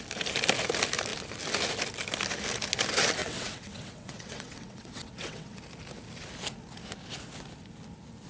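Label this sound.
leaf litter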